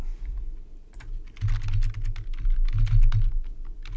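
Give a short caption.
Typing on a computer keyboard: quick runs of keystrokes separated by short pauses.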